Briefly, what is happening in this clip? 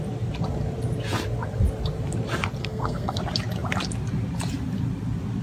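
A puppy blowing bubbles into a stainless steel bowl of water and pawing at it: a steady low bubbling with scattered small splashes and drips.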